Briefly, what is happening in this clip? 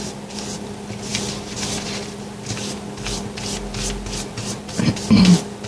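Paintbrush stroking Mod Podge glue across a dictionary page.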